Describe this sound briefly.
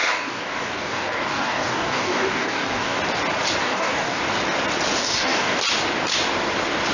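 Steady hiss of falling rain.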